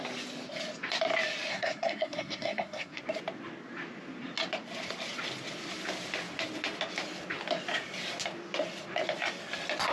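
A stirring stick knocking and scraping against the inside of a can of primer as it is mixed, giving many irregular clicks, some with a brief ring.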